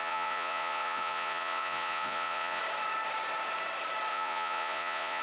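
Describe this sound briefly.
Caterpillar 323D tracked excavator running as it works, its diesel engine and hydraulics giving a steady whine of several pitches that does not change, with a few faint knocks.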